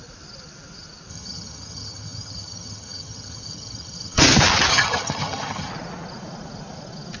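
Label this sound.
rifle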